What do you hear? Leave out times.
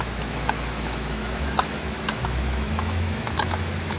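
Steady low hum of shop ventilation, with scattered light clicks and taps as a plastic roof-rack crossbar end cap is handled and pressed against the crossbar foot.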